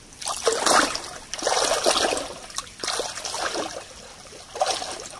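Water in a shallow stream trickling and splashing, coming in several irregular swells.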